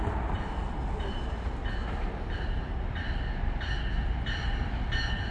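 NJ Transit train approaching with a steady rumble, its bell ringing about once every two-thirds of a second and growing louder.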